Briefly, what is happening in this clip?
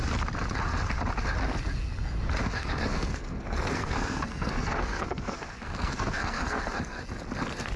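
Wind buffeting the microphone over the steady rattle of a mountain bike descending a rough trail, with many quick knocks and clatters from tyres and bike hitting rocks and roots.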